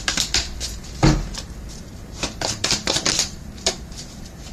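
Tarot cards being shuffled by hand: runs of quick card flicks, with one sharp thump about a second in, the loudest moment.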